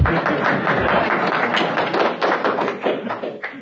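Audience clapping, a dense patter of hand claps that thins out and dies away near the end.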